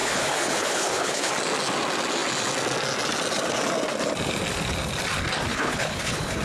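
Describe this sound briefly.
Skateboard wheels rolling over brick paving, a steady rattling rumble.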